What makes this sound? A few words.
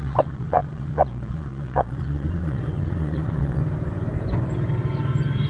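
chicken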